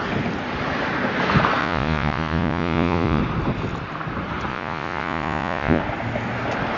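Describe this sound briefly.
Outdoor background noise: wind on the microphone and passing traffic, swelling and fading a couple of times, with a few light clicks.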